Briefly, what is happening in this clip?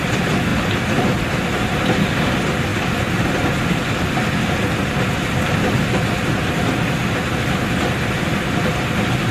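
Steady rain falling, an even hiss of rain on a surface with no separate drops or breaks standing out.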